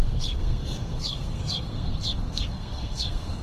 Ditmars Steinway, Queens, NY, USA - Birds In Trees With A Hilltop View of Laguardia Airport
Birds In Trees With A Hilltop View of Laguardia Airport